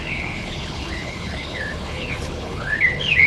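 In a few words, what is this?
bird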